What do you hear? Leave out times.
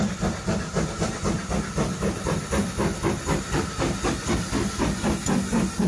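GWR Manor class 4-6-0 steam locomotive 7820 Dinmore Manor working a train under steam.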